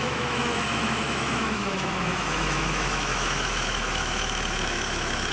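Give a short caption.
Cummins 5.9-litre six-cylinder diesel engine of a Champion 710A motor grader running steadily, its engine speed rising and falling a few times.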